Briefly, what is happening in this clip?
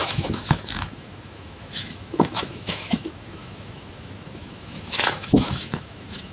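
Stiff card postcards being handled and flipped through by hand: three short bursts of paper rustling and light card-on-card slides and taps, with quiet between them.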